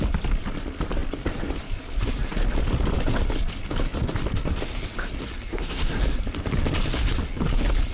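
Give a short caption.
Transition Relay e-mountain bike riding down a dirt trail: tyres on dirt with frequent irregular knocks and rattles from the bike as it rolls over roots and bumps. Wind rumbles on the microphone underneath.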